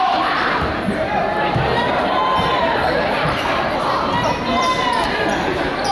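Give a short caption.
A basketball game in a gymnasium: a ball bouncing and knocking on the hardwood court at intervals, under continuous crowd chatter that echoes in the large hall.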